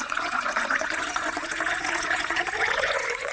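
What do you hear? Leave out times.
Liquid pouring and splashing, starting abruptly and running on steadily.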